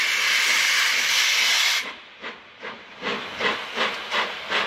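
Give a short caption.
ČSD class 475.1 steam locomotive sounding its whistle over a loud hiss of escaping steam.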